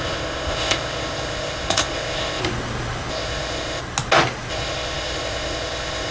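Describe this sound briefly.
Scattered faint clicks of a computer mouse.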